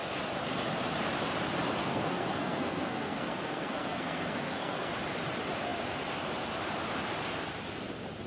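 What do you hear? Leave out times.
Ocean surf breaking and washing up a sandy shore in a continuous rush that swells and eases as each wave comes in.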